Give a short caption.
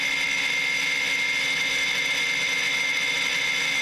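Motorcycle engine running at motorway speed, heard from on board.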